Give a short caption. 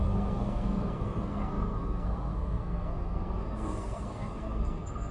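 Diesel city bus engine running as the bus pulls away and drives off.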